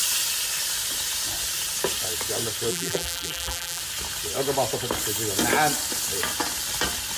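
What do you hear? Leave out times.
Sliced potatoes frying in hot oil in a large pot, a steady sizzle. A metal ladle stirs them, with repeated knocks and scrapes against the pot.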